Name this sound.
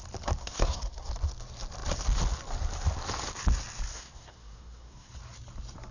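shrink wrap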